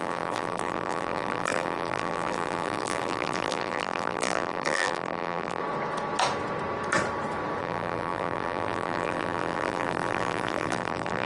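Fish curry in a non-stick pan, simmering with a steady hiss. A metal spatula clicks sharply against the pan five times: once, then a close pair, then twice more.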